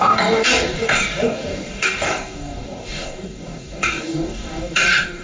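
Long metal spoon scraping and clinking against a wide, shallow steel pan as food is stirred over a wood fire, about seven sharp strokes spread through. Under them the food sizzles lightly in the pan.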